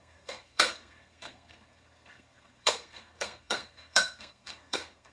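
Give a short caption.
A metal spatula clanking and scraping against a frying pan while stir-frying Chinese cured pork, in irregular clusters of sharp strokes throughout.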